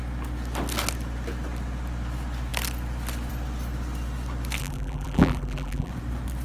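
A narrow steel blade scraping and prying at water-rotted OSB sheathing and wood, with short crumbling and cracking sounds a few times, loudest about five and a half seconds in. A steady low hum runs underneath.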